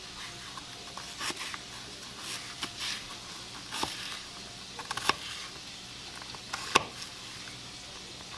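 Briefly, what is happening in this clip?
Kitchen knife slicing and dicing an onion on a plastic cutting board.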